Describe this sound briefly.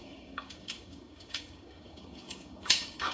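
Kitchen scissors snipping away a crab's gills: a run of short, sharp, irregular snips.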